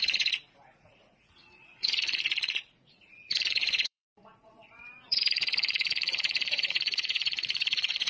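Female prenjak (prinia) call: fast, buzzing trills of rapid high notes. There are three short bursts, then a long unbroken trill from about halfway in. Softer, lower pulsed notes sound in one of the gaps.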